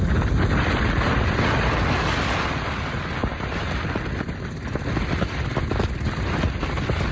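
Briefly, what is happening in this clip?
Royal Enfield Bullet's single-cylinder engine running as the motorcycle rides at speed, heard from a following motorcycle, with wind buffeting the microphone.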